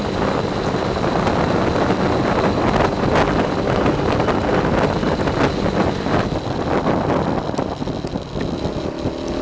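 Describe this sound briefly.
Wind rushing over the microphone and tyres rumbling on asphalt as a Catrike Speed recumbent trike descends fast, with a faint whine that rises and falls in pitch several times.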